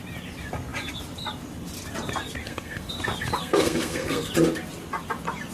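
Chickens clucking at a low level, with two louder short clucks close together a little before the middle and around two-thirds of the way through.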